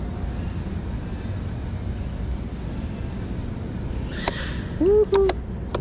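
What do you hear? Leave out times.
Wind buffeting the microphone with a steady low rumble.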